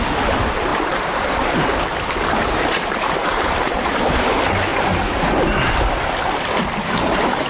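Water sloshing and splashing, with a few brief sharper splashes, over wind rumbling on the microphone.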